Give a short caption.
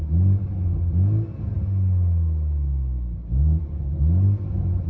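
BMW 330i G20's turbocharged four-cylinder engine revved again and again through its M-Sport exhaust, with sharp pops and crackles as each rev falls away.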